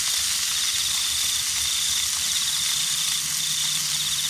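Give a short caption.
An insect trilling in short repeated bursts over a steady hiss.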